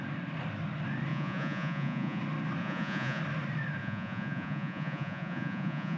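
Keeway V302C's 300cc V-twin engine running and being revved lightly, its pitch rising and falling a few times.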